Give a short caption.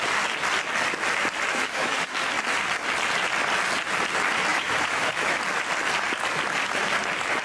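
Audience applauding, many hands clapping in a steady, dense ovation.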